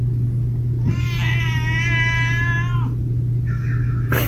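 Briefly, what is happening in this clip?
A cat meowing.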